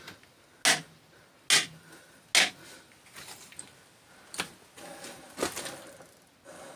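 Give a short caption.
Hand hammer blows breaking rock in a dug trench.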